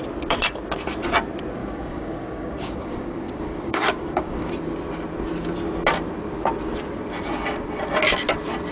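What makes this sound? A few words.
clockwork motor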